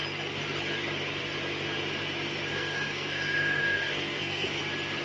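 A steady low mechanical hum with hiss, and a faint high whistling tone that comes and goes.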